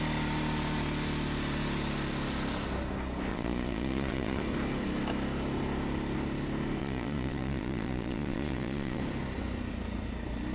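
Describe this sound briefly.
Segway Snarler AT6 L ATV's 570 cc single-cylinder four-stroke engine running loud and close while the quad is ridden along a dirt trail. Its pitch rises and falls with the throttle.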